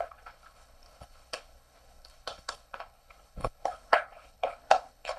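Oats and water being stirred in a container: irregular light clicks and scrapes of the stirring utensil against the container, with a few louder knocks about four and five seconds in.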